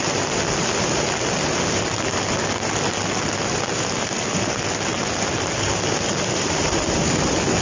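Surf breaking and washing over a rocky shore: a steady hiss of foam and wash that swells slightly about seven seconds in as a wave comes in.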